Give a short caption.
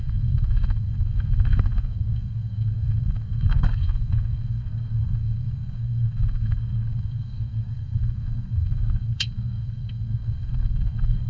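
Inside a car while driving: a steady low rumble of engine and road noise, with a few brief knocks and clicks along the way.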